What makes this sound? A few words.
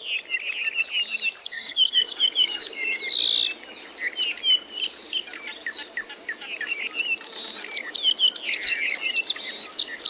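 bird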